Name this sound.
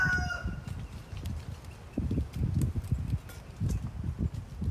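rooster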